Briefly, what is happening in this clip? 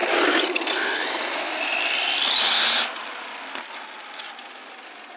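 1/10-scale 4x4 short course RC truck with a 3650-size 3500KV brushless motor on 4S launching at full throttle.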